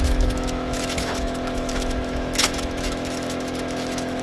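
A person chewing a bite of sablé biscuit, with a few faint crunches and clicks, over a steady low hum.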